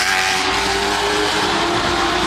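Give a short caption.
Nissan GT-R's twin-turbo engine heard from inside the car while driving.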